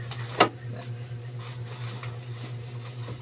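Thin plastic bag crinkling and rustling as its knot is picked loose, with one sharp snap of plastic under half a second in. A steady low hum runs underneath.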